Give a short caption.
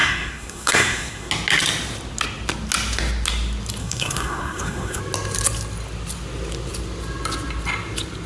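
Hands squeezing and pulling glossy red slime out of a small plastic container, making sticky squelches and sharp clicking pops.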